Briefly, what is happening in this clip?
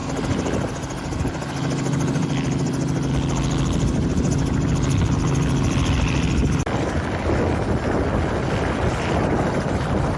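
Robinson R44 helicopter running close by, low over the ground: the main rotor beats over the drone of its six-cylinder Lycoming piston engine.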